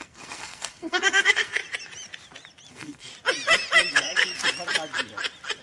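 Footsteps crunching on dry fallen leaves, under faint high-pitched chatter in two spells.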